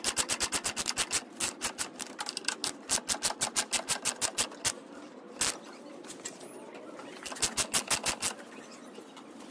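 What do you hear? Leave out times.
Hand socket ratchet on a long extension clicking as it backs out the upper engine mount bolts.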